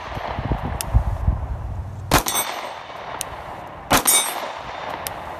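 Two pistol shots from a Sig P365 9mm, about two seconds apart, each with a short ringing tail. A faint click follows about a second after each shot.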